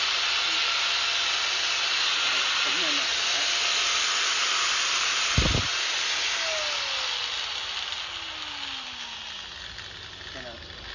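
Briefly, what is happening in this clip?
Hitachi 100 V, 1010 W angle grinder with a 125 mm disc running free with a steady high whine.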